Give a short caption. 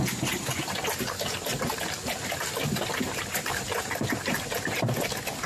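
A group of black pigs and piglets feeding at wooden troughs: rapid, continuous chomping and slurping, with a few louder short grunts.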